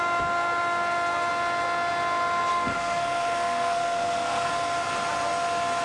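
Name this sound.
hydraulic pump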